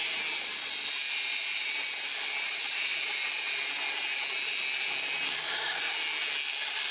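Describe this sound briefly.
Angle grinder grinding a steel kickstand part, a steady high whine that dips now and then as the disc is pressed into the metal.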